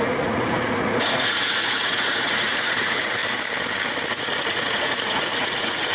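Metal lathe running with a half-inch twist drill boring out the hole in a small cast iron knob. About half a second in, the drill's steady hissing cutting noise comes in over the lathe's hum.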